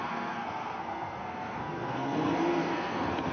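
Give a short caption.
City road traffic: a steady wash of cars.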